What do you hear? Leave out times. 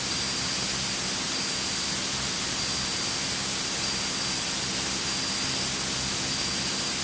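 Steady, even hiss of cockpit noise inside a Beechcraft Baron in flight, with a faint steady hum beneath it and a thin high whine.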